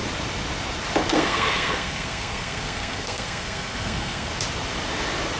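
A few clicks of a computer mouse over near silence: one louder click about a second in, a quick pair of lighter clicks past the middle, and one more near the end.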